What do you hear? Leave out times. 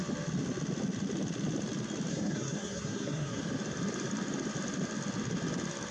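A small 4 HP engine driving an air propeller on an inflatable boat, running steadily.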